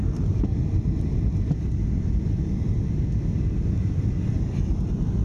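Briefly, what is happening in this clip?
Steady low rumble of airliner cabin noise, engines and rushing air heard from inside the cabin while the plane descends to land.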